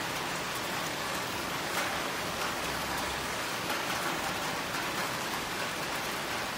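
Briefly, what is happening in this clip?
Steady rain falling, with scattered sharp taps of single drops striking close by.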